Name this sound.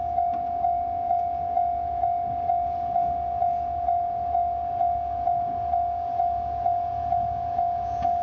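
crossing bell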